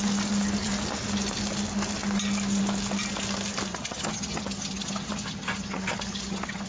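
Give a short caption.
Food sizzling in a pan on a wood stove.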